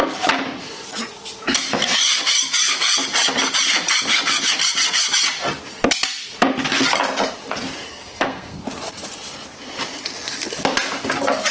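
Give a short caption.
Plastic tubs, lids and a putty knife knocked and scraped while thick epoxy fairing compound is stirred, scooped out and worked on a mixing board.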